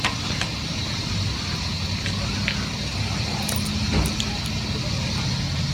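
A motor vehicle engine running steadily with a low hum, with a few faint clicks.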